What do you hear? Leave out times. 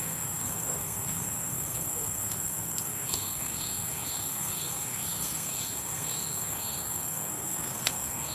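Birds calling over a steady, high-pitched insect drone.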